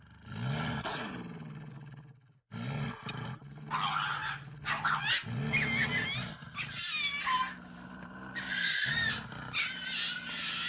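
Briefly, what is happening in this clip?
An animal fight: a dog yelping and screaming in distress over deep growling, in a string of loud outbursts with short breaks.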